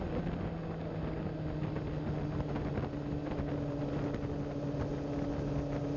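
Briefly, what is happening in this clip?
Kawasaki ZX-10RR's inline-four engine at racing speed, heard from on the bike.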